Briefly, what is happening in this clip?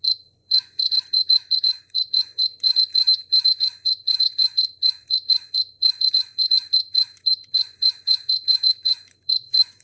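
Polimaster PM1703-GNA radiation detector beeping in search mode, short high beeps whose rate follows the detected count rate.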